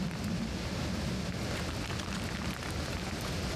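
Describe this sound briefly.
Monjayaki batter sizzling on a hot griddle plate over a wood fire: a steady frying hiss with scattered small crackles and clicks.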